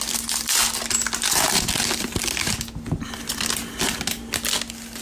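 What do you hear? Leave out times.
Foil wrapper of a 2019 Certified football card pack being torn open and crinkled by hand.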